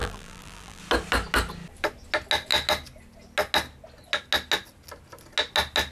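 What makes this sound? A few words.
chisel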